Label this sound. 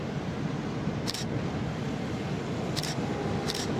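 tram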